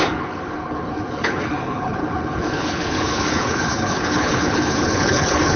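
Propane camp stove being readied for lighting: a sharp click, then a fainter one, then about three seconds in the hiss of gas flowing from the burner, growing louder.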